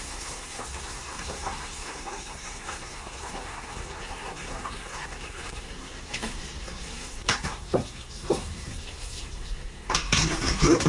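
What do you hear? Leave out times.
A steady hiss with a few scattered clicks and knocks of kitchen work.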